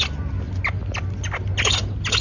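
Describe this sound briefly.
Disposable diaper crinkling and rustling in quick, irregular bursts as it is handled and fastened on a baby monkey.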